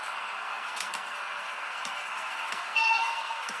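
Button clicks on a Fleischmann Profi-Boss handheld DCC controller over a steady hiss, with one sharp click about a second in and a short high tone about three seconds in.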